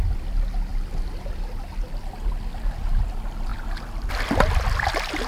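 Muddy water rushing and lapping around a magnet-fishing rope, coming in about four seconds in with a few light knocks, after a faint low rumble.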